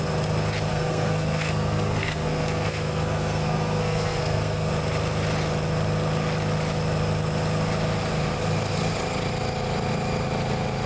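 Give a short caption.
Heavy machinery engine idling steadily close by, a low constant hum.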